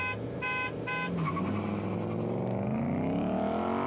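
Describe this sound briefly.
Two V8 cars, a Ford Mustang GT 5.0 and the car filming it, accelerating hard side by side. The engine notes climb through the gears.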